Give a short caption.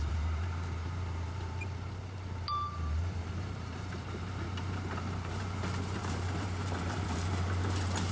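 Diesel engine of heavy earthmoving machinery running steadily, its note shifting a little up and down as it works.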